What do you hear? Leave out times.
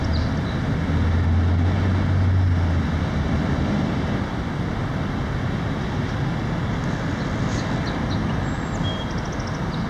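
Steady road traffic noise.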